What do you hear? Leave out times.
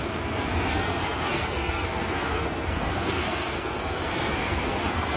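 Jet aircraft engines at take-off power, a steady loud noise as the jet rolls down the runway and climbs away, with gusty wind buffeting the microphone.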